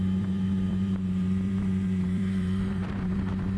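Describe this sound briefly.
Mariner 40 hp two-stroke outboard motor running under load at a steady speed, a loud, even drone that holds its pitch.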